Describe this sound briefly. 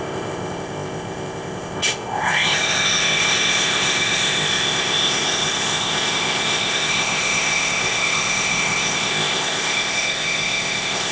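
Flex LE12-3 electric wet polisher on the Polishing Gantry QR5, running a 500-grit pad over a quartz countertop.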